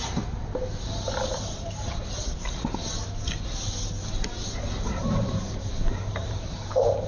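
Whiteboard duster wiping across a whiteboard: faint, intermittent rubbing, with a couple of light knocks.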